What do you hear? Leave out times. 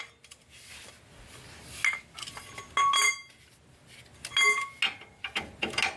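Ratchet wrench clicking as it turns the screw of a C-frame ball joint press, pressing a new ball joint into the control arm, with a few ringing metal clinks of tools.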